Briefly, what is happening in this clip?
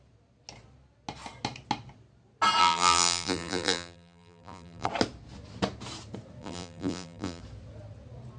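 Steel spoon scraping and clinking against a plastic jar and stainless steel bowls as powder is scooped out and tipped in. There is a string of short clicks.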